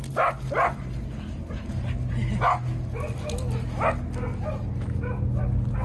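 Small dog barking about four times in short, sharp barks, over a steady low hum.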